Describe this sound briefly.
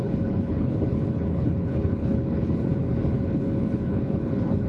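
Cabin noise of a Boeing 737-800 climbing after takeoff, heard from a seat over the wing: a steady roar of its CFM56-7B engines and the airflow.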